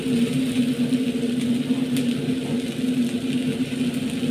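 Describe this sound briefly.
Pot of chiles heating on a lit gas burner: a steady low hum with scattered light ticks.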